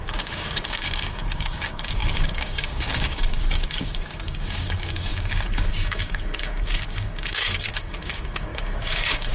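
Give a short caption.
Close handling noises during a meal: paper crinkling and rustling on and off.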